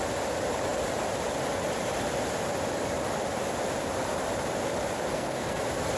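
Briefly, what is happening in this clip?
River rapids in spring flood, high and brown with snowmelt: the loud, steady rush of turbulent water.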